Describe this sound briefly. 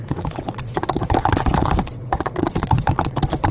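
Typing on a computer keyboard.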